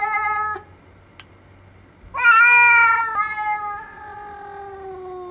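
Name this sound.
cat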